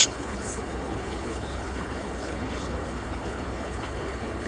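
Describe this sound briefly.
Waterside outdoor ambience: a steady low rumble throughout.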